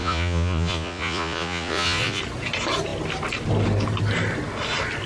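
Close-up eating sounds: chewing and wet mouth smacks, with fingers mixing rice and curry against a brass plate, making many small irregular clicks. Two brief low hums come through, about half a second in and again about four seconds in.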